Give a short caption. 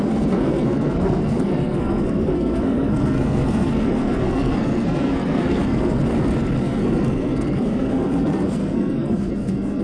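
Keikyu electric commuter train running at speed, heard from inside the car: a steady rumble of wheels on rail with a low motor hum.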